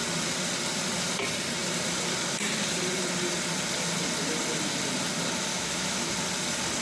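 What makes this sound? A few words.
frying food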